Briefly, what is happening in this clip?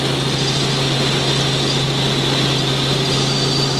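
Light helicopter in cruise, heard from inside the cabin: a steady low drone from the engine and rotors with a high whine over it.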